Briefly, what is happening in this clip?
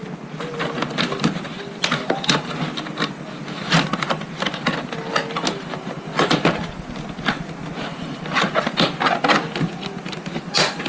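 Folding white panels of a mini photo-studio light box being handled and pressed together at their snap fasteners: irregular sharp clicks and knocks with rustling and scraping in between.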